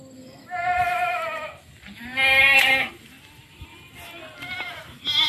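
Farm animals bleating: about four wavering calls of roughly a second each, the later ones overlapping, with one sharp click about two and a half seconds in.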